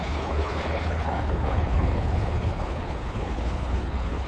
Berlin: Vermessungspunkt Friedelstraße / Maybachufer - Klangvermessung Kreuzkölln ::: 08.10.2010 ::: 10:39
Berlin, Germany, 8 October 2010, 10:39